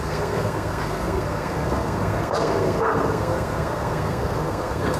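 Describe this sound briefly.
A cricket ball being struck as it reaches the batsman.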